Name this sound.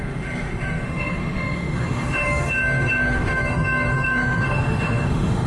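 crossing bell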